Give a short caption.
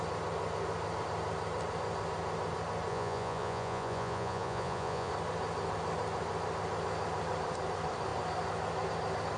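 Diesel railcar engine idling at a station platform: a steady, unchanging low engine note under a constant hiss.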